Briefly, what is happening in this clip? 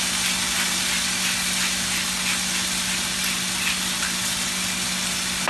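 Diced potatoes sizzling steadily in oil in a frying pan, with faint irregular ticks from a salt grinder being twisted over them.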